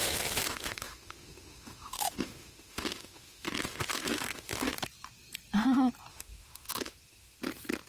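Dry instant ramen noodles crushed inside their crinkly plastic package, then eaten raw: crisp crunching and chewing with scattered sharp bites. A short hummed voice sound about two-thirds of the way through.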